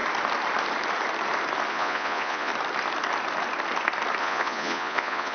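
Church congregation applauding, many hands clapping at a steady level.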